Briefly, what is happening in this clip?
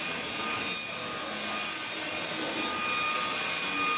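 Power tool working timber, a steady unbroken noise with faint high whining tones.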